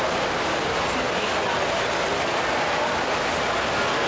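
Steady background noise of a crowded livestock show arena: a constant even rush with faint, indistinct crowd voices underneath.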